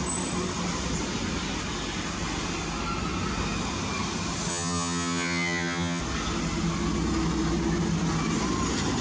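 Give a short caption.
Steady road-traffic noise with a low engine hum.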